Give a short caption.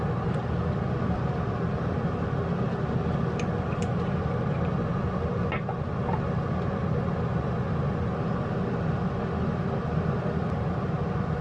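A steady mechanical hum fills the room, with three sharp plastic clicks from a small dropper bottle and a toothpaste tube being opened and handled.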